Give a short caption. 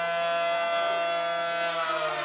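Air-raid siren wailing, the alert for approaching enemy aircraft.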